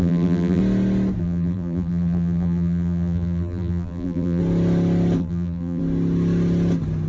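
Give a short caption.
BMW 745's V8 engine pulling at highway speed, heard from inside the cabin over tyre and road noise.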